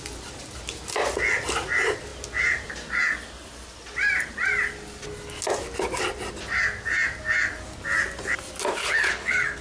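A large knife chopping through a fish into steaks on a wooden board: three sharp chops a few seconds apart. Between them a bird calls over and over in short notes.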